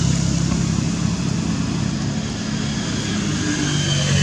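A motor vehicle engine running steadily nearby, a low hum with a rushing noise over it; the hum dips a little and shifts in pitch about halfway through.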